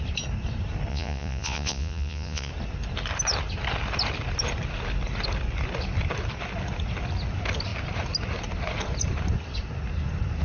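Coffee-brewing gear being handled: scattered light clicks and clinks, some with a short high ring, over a low steady rumble.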